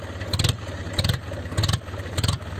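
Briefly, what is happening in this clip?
Mini tractor engine running.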